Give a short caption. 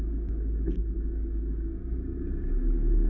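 Low, steady engine and road rumble of a vehicle creeping along a car ferry's deck, heard muffled through a camera mounted on the vehicle.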